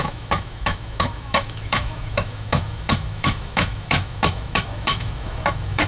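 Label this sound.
tapping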